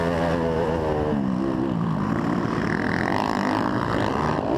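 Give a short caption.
Dirt bike engine heard from on board, revving up and falling back again and again as the rider works through the gears on a motocross track.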